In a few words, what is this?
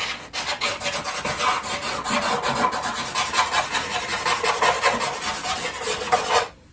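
blending stump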